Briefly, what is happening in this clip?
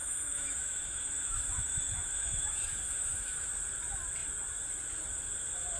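Steady high-pitched insect chirring with a few faint bird calls, over soft low thumps from a wooden pestle working yogurt in a stone mortar.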